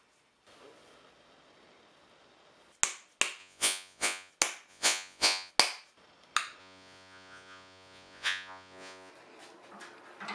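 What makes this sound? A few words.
file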